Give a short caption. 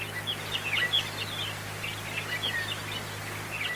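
Small birds chirping and twittering in short, scattered calls over a steady low hum from the soundtrack.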